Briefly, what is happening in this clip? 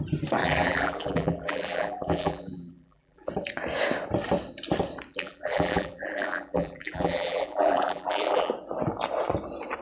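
Close-miked wet eating sounds: fingers squishing and mixing rice with curry on a plate, with mouth chewing, as a string of irregular wet clicks and squelches.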